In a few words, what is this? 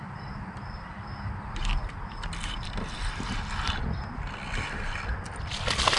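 fish splash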